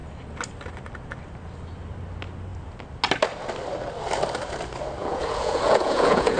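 Skateboard on rough concrete: a few sharp clacks of the board, then its wheels rolling for about three seconds, growing louder before stopping suddenly, with more clacks near the end.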